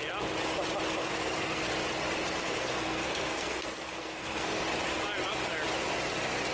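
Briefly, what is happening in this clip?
Engine running steadily at idle while a grain auger runs and grain pours from a grain truck's chute into the auger hopper, a continuous mechanical drone with a steady hum. The level dips briefly a few times.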